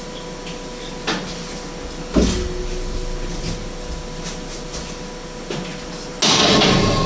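Kitchen things being handled on a counter: a few light clicks, a knock about two seconds in, then a loud sharp clatter with a brief ringing tail near the end, over a faint steady hum.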